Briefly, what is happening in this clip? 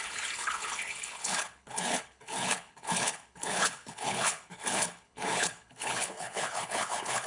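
A brush scrubbing a rusty antique knife blade in a soapy metal tray, in quick back-and-forth strokes.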